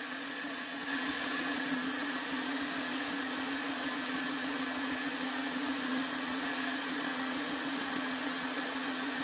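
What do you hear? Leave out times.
A steady electric motor whir with a constant low drone.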